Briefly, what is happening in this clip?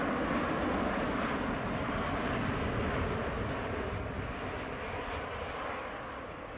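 Jet engines of a Boeing 787 Dreamliner landing.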